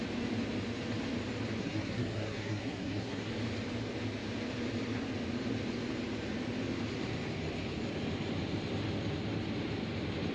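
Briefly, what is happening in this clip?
Combine harvester running steadily while cutting corn: an even engine-and-machinery noise.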